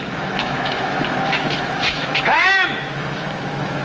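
A steady rumble of street background noise with faint rattling ticks. About two and a half seconds in, a man shouts once loudly.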